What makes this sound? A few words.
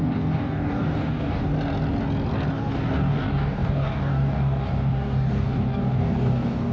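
propeller aircraft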